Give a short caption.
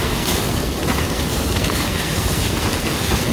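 Water sloshing and splashing around a Mitsubishi Pajero Full 4x4 as it wades slowly through deep water, a steady rushing wash with a few small splashes.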